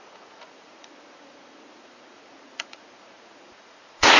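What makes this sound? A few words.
rifle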